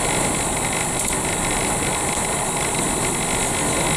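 Steady low background hiss with no speech, broken by a faint click or two a little over a second in.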